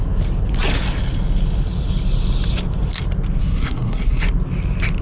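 A fishing cast with a spinning rod and reel: a brief rush of line paying out about half a second in, then a sharp click, with small ticks of reel handling, over a steady low hum.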